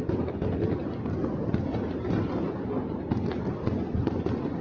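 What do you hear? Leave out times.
Many fireworks and firecrackers going off across a city at once: a steady din of overlapping booms.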